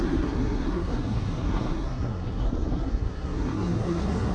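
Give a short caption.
Rotax 125 Junior Max Evo kart's single-cylinder two-stroke engine at racing pace, its pitch rising through each straight and dropping for each corner, over and over.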